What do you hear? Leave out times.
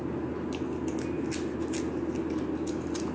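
Light plastic clicks and scrapes of a detachable shoulder-pad piece being handled and pressed onto an action figure's shoulder, a scatter of small sharp ticks over a faint steady background.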